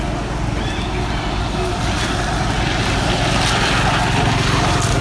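A motor vehicle's engine passing by, growing louder from about three and a half seconds in, over a steady low hum.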